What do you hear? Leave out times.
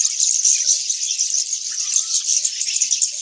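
Many birds chirping and calling together: a dense high-pitched chatter, with a short lower call note repeated again and again.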